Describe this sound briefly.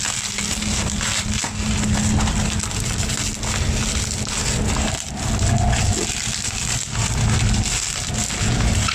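Thin plastic courier mailer and bubble wrap crinkling and crackling in irregular bursts as a parcel is torn open and unwrapped by hand, over a steady low hum.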